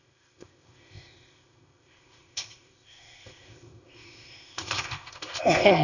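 A metal CPU heat sink with its fan being pried off a desktop computer's processor with a screwdriver: a sharp click about two and a half seconds in, then a loud rattle of clicks and a scrape as it comes free near the end.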